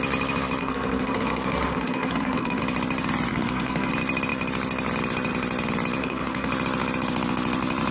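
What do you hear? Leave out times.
Small two-stroke engine of a Chinese petrol brush cutter, started from cold.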